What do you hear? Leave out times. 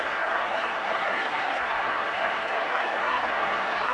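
Boxing arena crowd: a steady din of many voices talking and shouting at once.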